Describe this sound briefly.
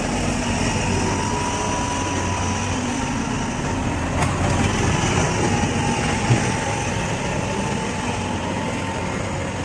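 Steady running noise of heavy rail machinery.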